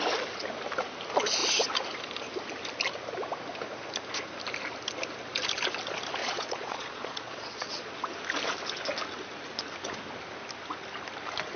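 Seawater lapping and trickling against a concrete harbour wall, with scattered light clicks and rustles throughout.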